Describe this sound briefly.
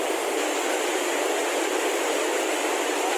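Mountain river rushing over rocks.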